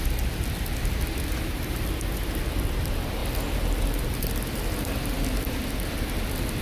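Steady hiss of wet snow falling, with scattered faint ticks.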